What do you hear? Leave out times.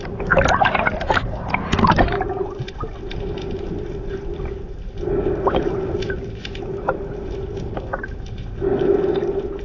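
Underwater sound picked up through a camera housing.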